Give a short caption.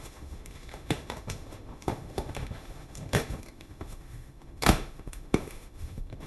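Reinforced paper packing tape being peeled and torn off a cardboard shipping box, with the flaps rustling as they are pulled open: crinkling and a series of sharp rips.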